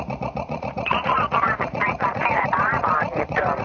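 A dense, fast stream of chopped-up voice fragments from a tape-collage sound track, speech-like but with no clear words.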